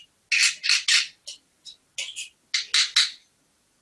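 Handheld garlic press squeezing and scraping garlic cloves into a pan of olive oil: short crackly scrapes in several clusters.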